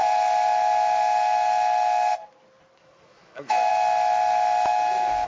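Steam launch's whistle blowing its departure signal: two long, loud, steady blasts, the second shorter, with a pause of about a second between them.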